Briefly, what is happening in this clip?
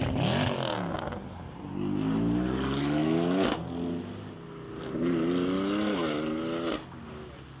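Loud car engine accelerating hard, its revs climbing in several rising runs.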